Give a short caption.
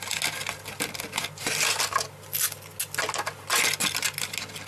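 Thin plastic of a cut-up milk bottle crackling and clicking as it is bent and handled, with strips of masking tape torn and pressed onto it: irregular small crackles with a few short rasps.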